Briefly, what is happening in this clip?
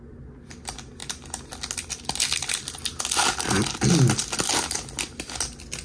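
Wrapper of a Topps baseball card pack being torn open and crinkled by hand.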